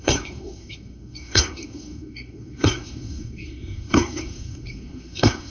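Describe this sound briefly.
Iron bar ramming stones and soil into a post hole around a wooden fence post.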